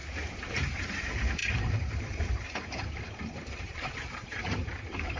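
Wind buffeting the microphone and water washing against a small open fishing boat on choppy sea, with a brief click about one and a half seconds in.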